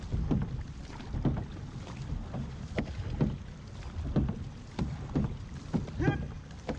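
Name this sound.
canoe paddles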